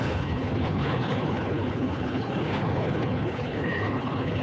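Double-stack intermodal container train rolling past close by: a steady rumble and clatter from the well cars' wheels on the rails.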